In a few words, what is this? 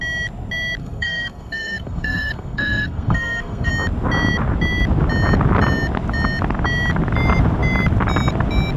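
variometer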